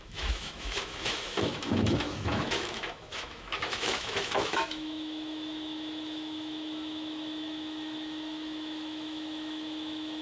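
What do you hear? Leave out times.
Irregular clatter and knocks of trash and debris being handled.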